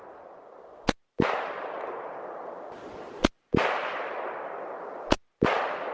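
Sig Sauer M400 AR-15 rifle firing three single shots about two seconds apart. Each shot is a sharp crack followed a moment later by a second report that echoes away over about a second.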